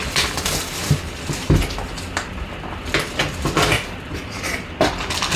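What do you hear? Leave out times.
Hands handling a small cardboard trading-card box and a foil-wrapped card pack: scattered taps, scrapes and rustles, with a few sharper knocks.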